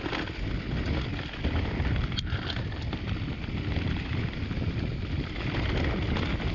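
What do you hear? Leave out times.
Riding noise from a downhill mountain bike run: wind buffeting a chest-mounted GoPro's microphones over the sound of the tyres rolling on a leaf-covered dirt trail, with scattered knocks and rattles from the bike.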